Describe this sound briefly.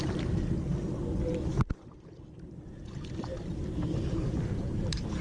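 Steady low rumble of a boat's outboard motor idling, with wind on the microphone.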